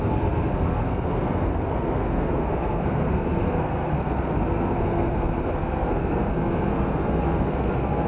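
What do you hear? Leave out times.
Steady roar of airliner jet engines on an airport apron, with a deep rumble underneath.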